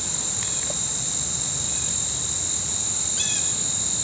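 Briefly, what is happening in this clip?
Steady high-pitched chorus of evening insects such as crickets.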